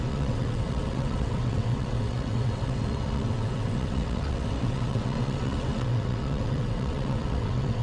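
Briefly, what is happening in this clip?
Steady low hum inside a HondaJet's cockpit on final approach, from airflow and its two GE Honda HF120 turbofans, with a faint high engine whine that slowly drops in pitch as power comes back for the landing.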